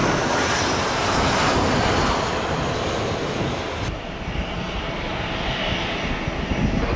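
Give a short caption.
Jet airliner engines.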